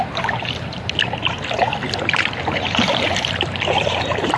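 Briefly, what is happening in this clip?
Kayak paddle strokes in calm river water: splashes and drips off the blade, coming in irregular bursts.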